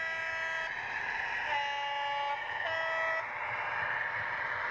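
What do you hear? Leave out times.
Sound-fitted model diesel locomotive.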